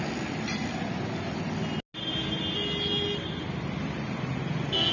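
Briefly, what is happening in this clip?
Busy road traffic running steadily, with several short car-horn toots.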